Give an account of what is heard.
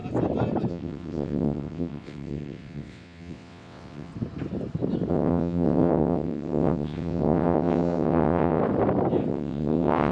Soundscapes > Urban
7 févr., 11.00 port
harbour and boat and sea songs
boat, harbour, marina